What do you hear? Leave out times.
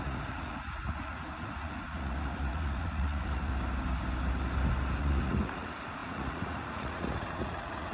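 Heavy truck's diesel engine running under load as it tows a houseboat on a trailer up a boat ramp.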